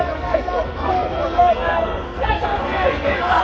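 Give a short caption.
Many children's voices shouting and calling over one another at once, a continuous high-pitched babble from young rugby players.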